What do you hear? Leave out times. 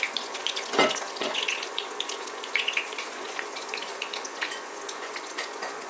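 Breaded chicken nuggets frying in shallow vegetable oil in a ceramic pan, the oil crackling and sizzling.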